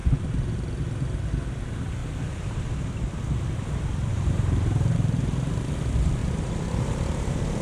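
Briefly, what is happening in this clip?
Steady low rumble of a moving vehicle mixed with wind on the microphone.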